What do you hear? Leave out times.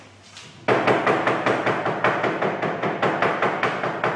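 Agate pestle striking and crushing clayey soil in an agate mortar, grinding it to powder: a few separate knocks.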